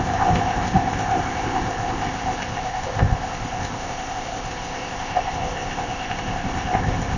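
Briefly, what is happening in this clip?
Underwater ambience picked up by a submerged camera: a steady hum over a constant wash of water noise, with a few faint scattered clicks.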